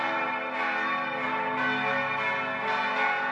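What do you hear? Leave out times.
Five swinging church bells ringing together in a steady full peal, their strikes overlapping without a break. They are the abbey's bells 2, 4, 5, 6 and 8, tuned to A3, C♯4, E4, F♯4 and A4.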